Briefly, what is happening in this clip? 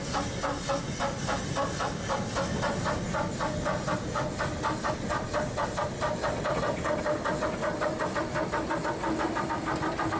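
A 12-inch gauge 0-4-2 tank steam locomotive.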